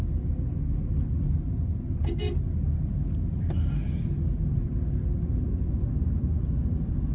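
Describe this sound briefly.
Steady low road and engine rumble inside a moving car's cabin.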